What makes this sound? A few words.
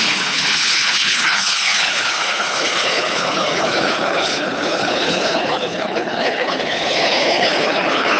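model aircraft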